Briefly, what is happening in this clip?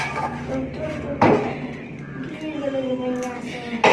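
Stainless-steel saucepan, tea strainer and steel cups clinking together as tea is strained and the pan is set down in the sink. A few sharp metal knocks.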